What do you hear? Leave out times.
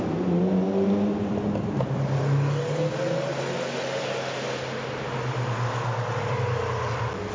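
Performance car engines revving hard: a run of quick rev blips, each climbing and dropping in pitch, with sharp cracks among them.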